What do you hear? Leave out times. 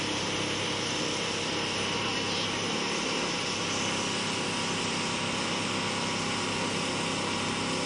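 A steady engine hum.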